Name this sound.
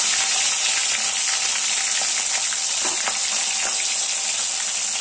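frying fish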